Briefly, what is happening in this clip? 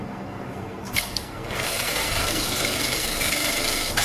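HighTex MLK500-2516N automatic pattern sewing machine stitching through webbing: a few sharp mechanical clicks.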